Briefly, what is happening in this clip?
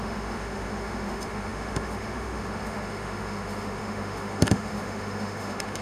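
Steady electric hum of an aquarium air pump running.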